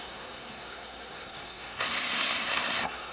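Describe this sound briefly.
Electric arc welding on steel rebar.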